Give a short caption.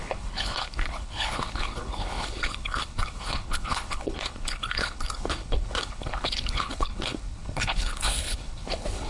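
Close-miked biting and chewing of a frozen slab of passion fruit ice with its seeds: a dense run of crisp crunches.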